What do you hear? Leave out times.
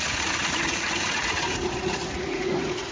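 Water spraying in a fine shower over a wet blue-fronted amazon parrot bathing on a branch, with the rustle of its wet wings.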